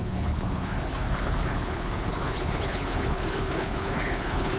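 Diesel engines of heavy loaded dump trucks running at low speed, a steady low rumble.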